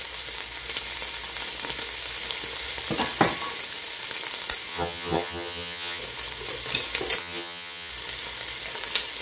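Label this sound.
frying food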